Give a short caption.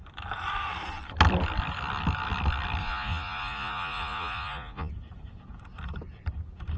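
Hardy Altex No. 2 Mk V fixed-spool reel being wound.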